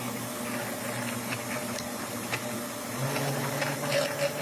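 Countertop blender motor running, blending a mamey fruit shake with ice, its hum stepping up in pitch about three seconds in as the load eases. Pieces of ice tick and rattle against the glass jar, more often near the end.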